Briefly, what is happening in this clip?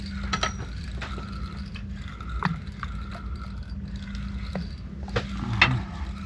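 Fishing reel clicking irregularly as a hooked fish is wound up, with a few sharper knocks of tackle among the clicks, over a steady low hum.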